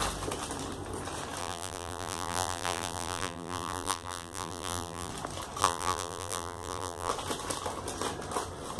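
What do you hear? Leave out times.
Plastic courier mailer bag being handled, crinkled and torn open by hand: irregular crinkling and crackling.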